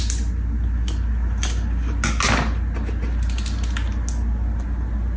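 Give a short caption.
Hands handling cardboard shipping boxes on a table: a scatter of taps, rubs and scrapes of cardboard.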